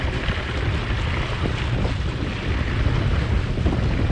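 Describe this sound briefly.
Wind buffeting the microphone over water rushing and splashing along the hull of an Impulse 26 sailboat under sail.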